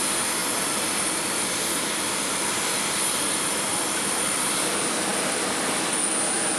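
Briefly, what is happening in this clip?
Steady jet-turbine roar with a constant high whine, typical of a parked Boeing 767's auxiliary power unit running during ground handling.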